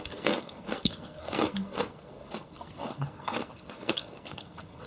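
People eating barbecued beef ribs and rice by hand: close, irregular biting, chewing and lip-smacking, with small clicks and a couple of brief low hums.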